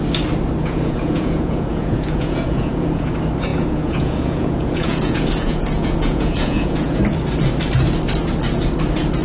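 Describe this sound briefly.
Metal forks clinking and scraping on plates in scattered bursts as two people eat.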